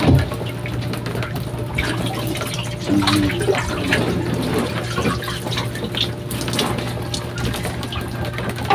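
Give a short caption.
Water dripping and splashing.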